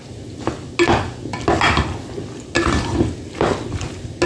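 Plastic spatula stirring macaroni and chicken in a metal pot, scraping and knocking against the pot's sides and bottom about once a second.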